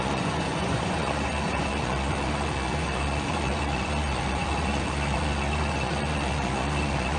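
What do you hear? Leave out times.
Van's RV-12 light aircraft's Rotax 912 four-cylinder engine running steadily at idle with the propeller turning, just after its first-ever start on a newly built plane.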